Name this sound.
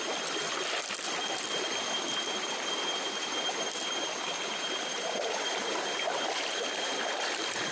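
river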